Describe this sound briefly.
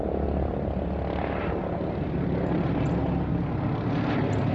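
Airbus H145 medical helicopter flying overhead.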